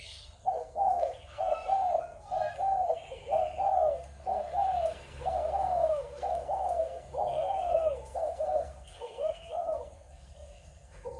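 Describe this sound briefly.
Spotted doves cooing over and over in short repeated phrases, in several long bouts with brief pauses between them.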